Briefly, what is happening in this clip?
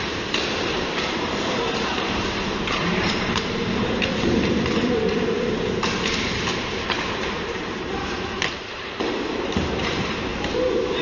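Ice hockey play: a steady scraping hiss of skate blades on the ice, with frequent sharp clacks of sticks and puck scattered throughout.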